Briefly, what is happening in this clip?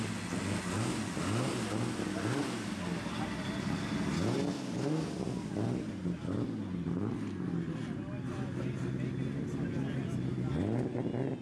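A car engine running and revved again and again, its pitch rising and falling, with people talking around it.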